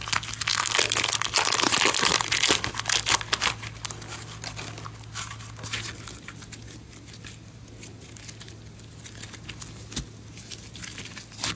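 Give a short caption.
Thin plastic piping bag crinkling and tearing as it is peeled off the yellow slime inside.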